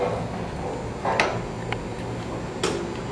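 Parker-Majestic internal grinder's table drive started with its reciprocating eccentric set off centre: a steady low hum, with two sharp knocks about a second and a half apart and a lighter tick between them.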